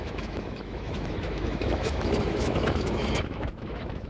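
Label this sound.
jeep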